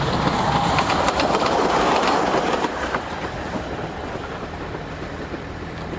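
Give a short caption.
Short passenger train passing close by on the rails.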